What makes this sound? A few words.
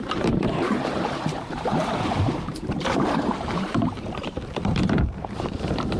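kayak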